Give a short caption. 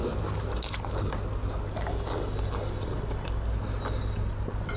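Close-miked chewing and mouth sounds of two people eating rice with fish and chicken curry by hand, with many small wet clicks and smacks, over a steady low hum.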